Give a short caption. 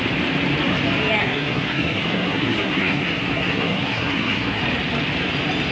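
Indistinct voices over a steady, continuous background noise.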